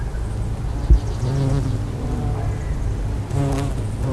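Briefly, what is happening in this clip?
Bumblebees buzzing as they fly among flowers.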